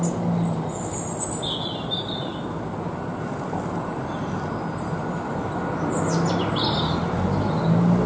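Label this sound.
electric train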